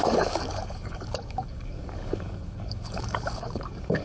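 Water splashing and trickling at the side of a kayak, loudest in the first second. Scattered light knocks follow, with a sharper knock near the end.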